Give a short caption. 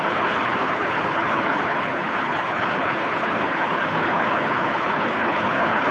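Tornado winds rushing in a loud, steady, unbroken noise, with no gusting let-up.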